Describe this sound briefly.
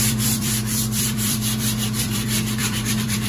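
Sanding a raw pine wainscoting board.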